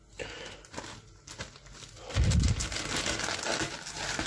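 Clear plastic bag and paper sheets rustling and crinkling as they are handled, soft at first and busier after about two seconds, with a dull low thump just after that.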